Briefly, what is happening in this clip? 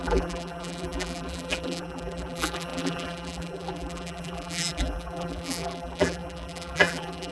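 Irregular knocks and light metallic clinks, about a dozen scattered unevenly, over a steady background noise.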